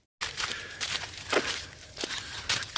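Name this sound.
footsteps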